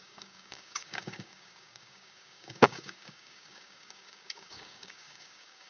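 Small scattered clicks and taps of a precision screwdriver and a 3D-printed plastic fan shroud as the shroud is screwed onto a 3D printer's hot-end carriage. One sharp click about three seconds in is the loudest.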